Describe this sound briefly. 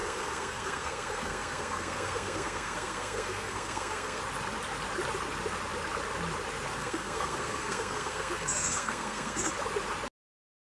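Shallow forest stream running over rocks and a log: a steady rushing, gurgling flow of water.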